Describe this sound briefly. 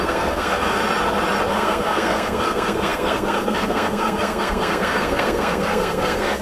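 Handheld gas torch burning steadily, a constant rushing hiss of the flame played on a padlock's aluminum housing as it melts.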